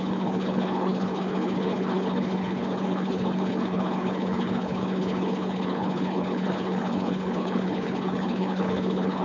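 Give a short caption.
A 70-year-old 8 mm film projector running: a steady motor-and-fan hum with a low drone over a constant hiss.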